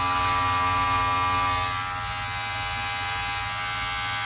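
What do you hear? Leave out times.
Electric hair clipper running steadily with a constant motor buzz while cutting hair.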